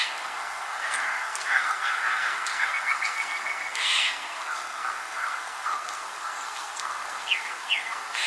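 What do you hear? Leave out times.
Wild birds calling: a steady chatter of small birds.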